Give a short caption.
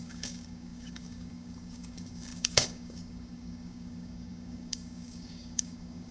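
Steady low electrical hum of workbench equipment.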